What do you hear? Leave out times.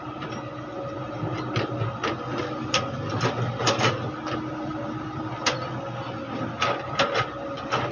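Cat hydraulic excavator's engine running steadily while it digs.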